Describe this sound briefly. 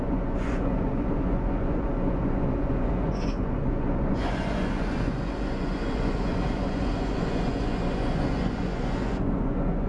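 Niigata NR653 rotary snowplow running steadily, a loud, even mechanical drone with a hiss that comes and goes in the higher range.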